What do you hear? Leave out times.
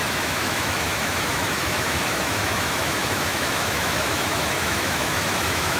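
Wide, tiered waterfall pouring over rock ledges into a pool.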